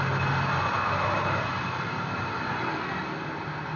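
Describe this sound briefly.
Suzuki Nex II scooter's CVT, cover off, hand-spun and whirring freely as it slowly winds down. It makes an even "seng" whir with no "krok-krok" knocking, which the mechanic judges a normal sound.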